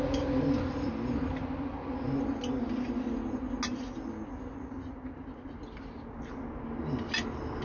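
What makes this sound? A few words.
cutlery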